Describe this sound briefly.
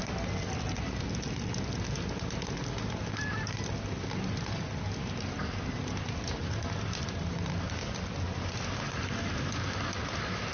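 Wood fire crackling in a steel fire barrel, with scattered sharp pops.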